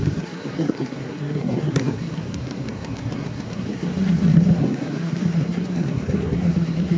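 Small outboard motor running at low speed, pushing a small boat slowly away from shore, with a steady hum that gets a little louder about four seconds in.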